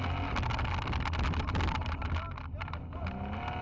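Off-road vehicle's engine running hard, heard from inside the roll-caged cabin, with many sharp rattles and knocks from the body and cage as it drives over the field. It is loudest around the middle.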